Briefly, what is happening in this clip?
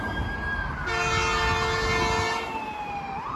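An emergency-vehicle siren wailing in one long sweep, rising, holding.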